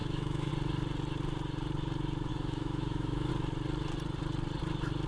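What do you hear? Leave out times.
Single-cylinder four-stroke engine of a 1986 Honda XL 125 trail motorcycle running at a steady speed while the bike is ridden, heard from on board.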